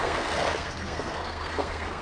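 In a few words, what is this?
aquarium water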